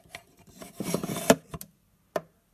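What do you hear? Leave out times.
Hands handling a plastic model horse and its tack in a wooden toy stable: scattered light clicks and taps.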